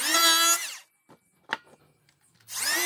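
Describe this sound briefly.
Makita electric hand planer shaving old scrap wood in about a dozen short passes, each a loud, pitched whine that wavers under the cut, with short gaps between.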